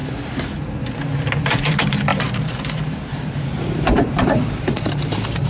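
Car keys jangling and clicking at the ignition as they are handled. The light clicks come in clusters, the loudest a little over three and a half seconds in.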